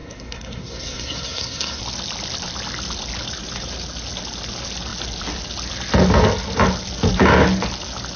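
A pot of thick Ethiopian wot stew boiling hard: a steady bubbling hiss, with two louder bursts about six and a half and nearly seven and a half seconds in.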